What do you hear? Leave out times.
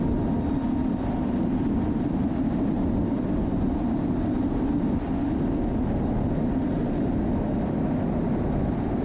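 Loud, steady noise of a C-130J Super Hercules in flight: its four turboprop engines running and air rushing past the open rear cargo ramp.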